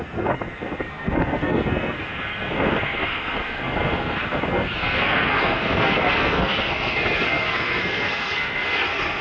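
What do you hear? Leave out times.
An Asiana Airlines Airbus A321's jet engines as it flies over on final approach with its landing gear down.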